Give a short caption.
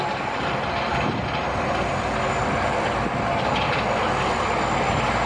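Volvo motor grader's diesel engine running steadily as the machine moves slowly across snow-covered ground.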